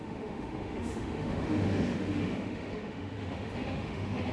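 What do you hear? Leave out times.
Humsafar Express hauled by a WAP-7 electric locomotive approaching and passing at speed.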